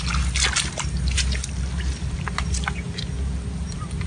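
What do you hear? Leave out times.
Woven bamboo fish trap being handled: irregular small clicks and crackles of the bamboo slats under the hands.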